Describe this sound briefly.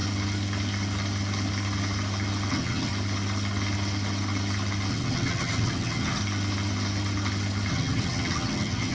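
Aquarium pump running steadily: a constant low hum with a hiss of moving water over it.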